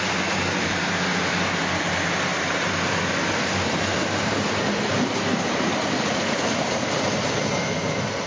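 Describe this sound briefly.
ADL/ADC diesel multiple unit pulling away and running off into the distance: diesel engine hum and rumbling wheel-on-rail noise.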